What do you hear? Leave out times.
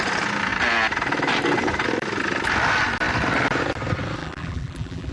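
Small engine of a homemade off-road buggy running and revving up and down as it is driven about.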